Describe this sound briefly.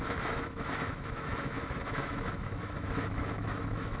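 Motorcycle engine running steadily at cruising speed, with wind rushing past the rider's own bike.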